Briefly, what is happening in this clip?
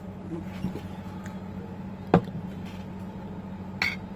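Spoon and fork clinking and scraping against a plate as food is scooped up and eaten, in scattered sharp clicks.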